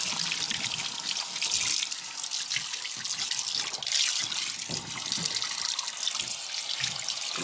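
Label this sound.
water tap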